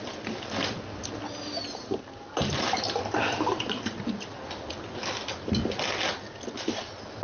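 Spoons clinking and scraping against bowls and plates as people eat, in a run of scattered sharp clinks, the loudest about seven seconds in.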